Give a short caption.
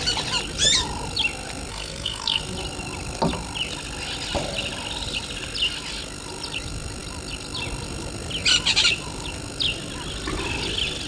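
Wild birds chirping and calling, several at once.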